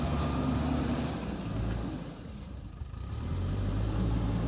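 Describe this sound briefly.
JCB backhoe loader's diesel engine working under load.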